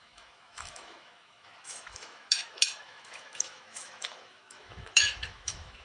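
Close-miked eating of fried instant noodles: noodles slurped up into the mouth and chewed, with a run of sharp, wet mouth clicks and smacks, the loudest about two and a half seconds in and again about five seconds in.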